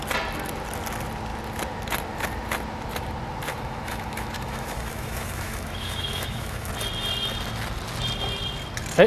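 Plastic wrapping rustling and crackling as a stainless steel exhaust pipe is unwrapped and handled, with scattered light clicks and taps over a steady workshop hum. Three short high-pitched tones sound in the second half.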